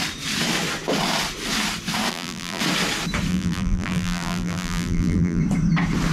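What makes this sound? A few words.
paint roller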